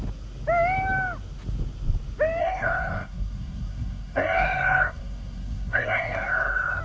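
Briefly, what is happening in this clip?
Triple-reed mouth diaphragm coyote howler call blown in five separate howls, each rising in pitch, holding and falling away, the fifth held longest.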